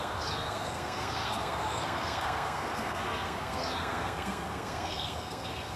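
Soft, muffled hoofbeats of a ridden horse moving over the sand footing of an arena, with small birds chirping in the background.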